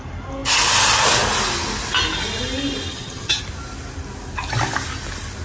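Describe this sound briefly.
Water poured from a steel katori bowl into a cooking pot.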